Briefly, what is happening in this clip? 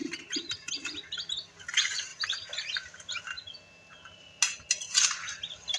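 Newly hatched chicks peeping: many short, high chirps overlapping quickly.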